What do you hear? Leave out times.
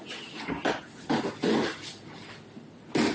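Scissors slitting the packing tape on a cardboard shipping box: scattered scrapes and taps.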